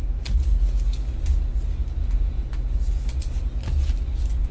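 Steady low background hum, with a few faint clicks and taps of trading cards being handled.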